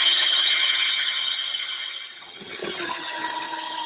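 Cordless drill with a masonry bit boring into a concrete block wall, the motor whining steadily under load. It eases about two seconds in and shifts pitch about three seconds in.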